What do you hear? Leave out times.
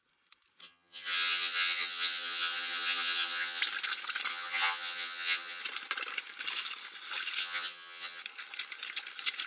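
Eggs frying in hot oil in a frying pan over a campfire.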